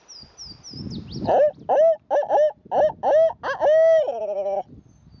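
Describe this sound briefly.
A barred-owl-style hooting call, as a turkey hunter's owl locator call.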